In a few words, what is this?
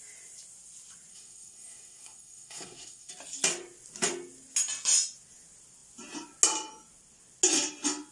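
kitchenware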